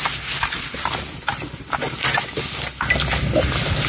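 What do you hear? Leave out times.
Four-week-old piglets giving many short grunts as they mill about close by, with rustling and light clicks from their trotters in the straw.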